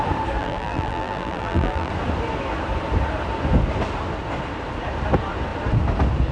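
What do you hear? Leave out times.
Mumbai suburban electric local train running at speed, heard from aboard.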